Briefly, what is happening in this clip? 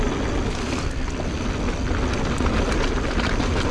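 Mountain bike being ridden along a dirt trail: steady wind rumble on the microphone, tyres on dirt, and frequent clacks and rattles from the bike over bumps.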